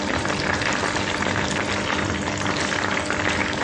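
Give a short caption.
Hot oil sizzling and crackling steadily around a whole parboiled chicken deep-frying in a pan.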